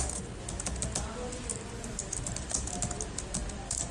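Typing on a computer keyboard: quick, irregular key clicks, with a louder click just after the start and another near the end.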